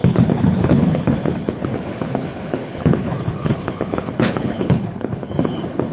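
Aerial firework shells bursting in quick succession: a dense volley of bangs and crackling in the first second and a half, a run of lighter reports after that, and one sharp crack about four and a half seconds in.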